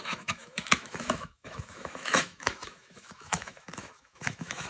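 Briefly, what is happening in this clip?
A cardboard shipping box being torn open along its tear strip and handled.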